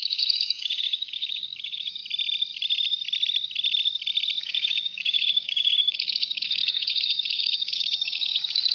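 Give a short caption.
Caged lovebird singing a long, unbroken "kekekan" (ngekek) chatter: a rapid, high-pitched trill of repeated chirps.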